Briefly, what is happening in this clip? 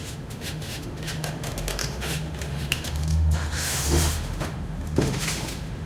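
Hand scissors snipping through folded paper as shapes are cut out, with paper rustling between the cuts. The snips come irregularly.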